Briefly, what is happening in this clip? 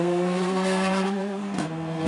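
Ford Fiesta rally car engine at full attack, revving hard and dropping back repeatedly through gear changes and corners as it approaches and passes.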